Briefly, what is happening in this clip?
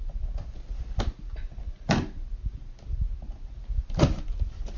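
A package being cut open and unwrapped with scissors: a few sharp snips and tears.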